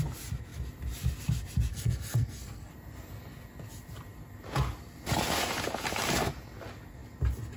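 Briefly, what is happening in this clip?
Hands working bun dough on a work surface: rubbing and patting with scattered soft knocks, as the dough is thinned at the edge, turned over and shaped. Two longer rubbing passes, with a quieter stretch in between.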